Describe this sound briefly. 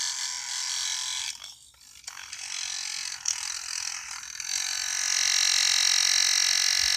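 Small battery-powered brushed DC hobby motor in a homemade toy truck running, a steady high-pitched whirring whine.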